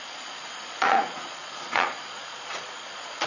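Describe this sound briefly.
A glass baking dish being lifted off the rack of an electric oven with an oven mitt and handled: a few short knocks and scrapes of glass and metal.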